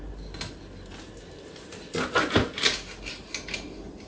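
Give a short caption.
Kitchen knife cutting through the head end of a skinned sole on a plastic cutting board: a run of short cracks and clicks as the blade works through the bone.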